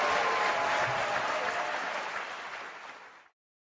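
Theatre audience applauding, fading away and cutting off to silence about three and a half seconds in.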